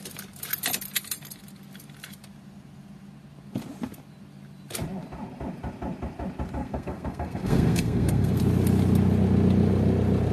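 Keys jangling in the ignition, then the VW Golf Mk3's 1.9 TDI (AHU) diesel cranking in an even rhythm for about three seconds, unaided by glow plugs, before it catches and settles into a loud, steady idle. It is running on a mix of 80% waste motor oil and 20% petrol.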